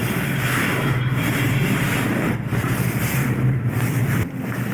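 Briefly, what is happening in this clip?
A silk saree being squeezed and swished by hand in a bucket of dry-cleaning solvent, with rubber gloves.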